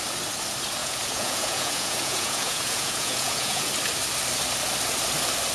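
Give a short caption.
Steady running water: a small waterfall trickling down a rock wall into a pool.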